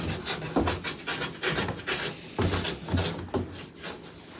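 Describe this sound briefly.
Cats scratching and rustling against a cardboard box.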